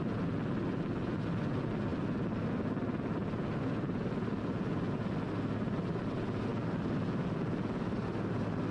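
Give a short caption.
Helicopter hovering close overhead, its rotor and engine noise loud and steady.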